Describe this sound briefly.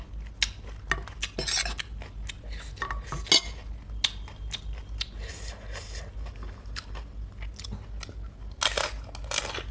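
Close-up crunching and chewing of pani puri, the crisp fried puri shells cracking in irregular bites, over a steady low hum.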